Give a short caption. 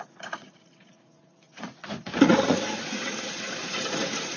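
Scattered light clicks and knocks of hand work at a kitchen counter over a faint steady hum.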